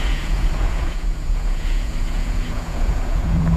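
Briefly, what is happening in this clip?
Jet ski engine running at speed under a haze of wind noise on the microphone, its pitch stepping up and down with the throttle.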